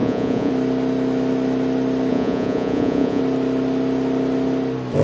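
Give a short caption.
Exhaust of a 1992 Rover Mini 1000's four-cylinder A-series engine, fitted with a long-centre-branch manifold, 45 mm pipe, no catalyst and a large-bore single-box muffler, held steady at about 4000 rpm.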